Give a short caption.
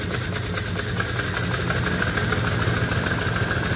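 Scale live-steam 4-8-4 Northern locomotive's cylinders and Walschaerts valve gear running fast with the driving wheels spinning free off the rails: rapid, even exhaust beats over a steady hiss, with a mechanical clatter from the rods.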